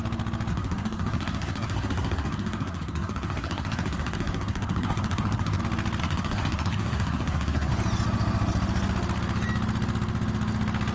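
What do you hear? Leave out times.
Small tractor engine running steadily under load while pulling a ridging plough.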